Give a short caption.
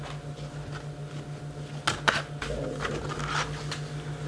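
Basset hound puppies scrambling and mouthing about on blankets in a plastic pool: scattered light clicks, taps and rustles.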